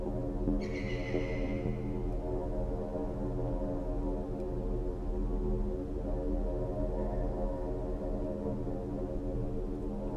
quarry, Marušići, Croatia - void voices - stony chambers of exploitation - borehole
air, wind, sand and tiny stones, broken reflector, leaves, flies, birds, breath, words and ... voices of a borehole